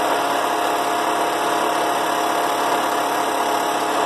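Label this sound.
drill press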